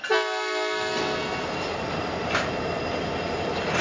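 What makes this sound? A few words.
freight train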